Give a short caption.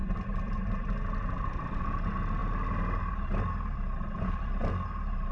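A 2003 Big Dog Bulldog chopper's S&S V-twin engine running steadily as the bike cruises along a road, heard close up from a handlebar-mounted camera.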